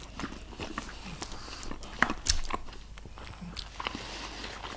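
Biting into a cheese-crusted burger bun and chewing it close to the microphone, with small crunching clicks.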